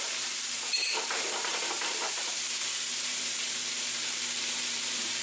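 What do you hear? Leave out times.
Mushrooms and vegetables sizzling in a hot nonstick frying pan over a gas flame, as a steady hiss.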